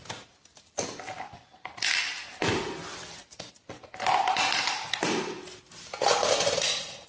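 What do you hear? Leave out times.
Irregular taps, knocks and rustling as a lovebird handles small objects on a tabletop.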